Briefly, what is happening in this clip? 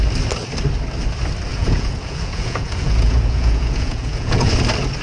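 Cabin sound of a Jeep crawling over a muddy, rutted field in the rain: a low, uneven engine and drivetrain rumble with rain hissing on the body and windshield.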